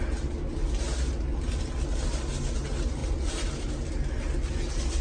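Steady low mechanical rumble, with brief soft rustles of plastic sheeting now and then.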